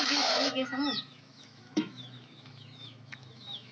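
Clattering in an aluminium cooking pot: a short rattling rush during the first second, then one sharp clink about two seconds in. Chickens cluck faintly in the background.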